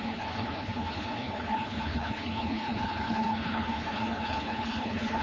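Indian Railways WAG-9 electric locomotive running past: a steady electric whine and hum over the low rumble of wheels on rail.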